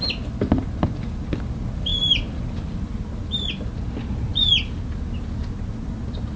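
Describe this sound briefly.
Young chickens in a brooder peeping.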